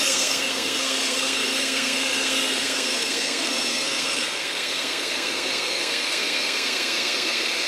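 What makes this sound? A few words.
table saw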